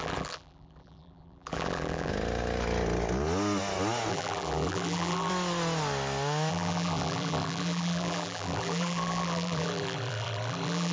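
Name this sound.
chainsaw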